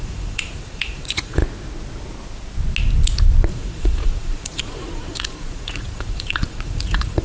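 Close-miked wet mouth sounds: scattered lip and tongue clicks and smacks, irregular and sharp, with a low rumble for about a second around two and a half seconds in.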